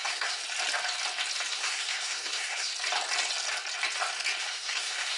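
Hot oil sizzling steadily in a pot as a round of fricassé dough deep-fries in it, with many small crackles.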